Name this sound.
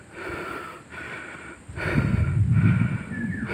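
breathing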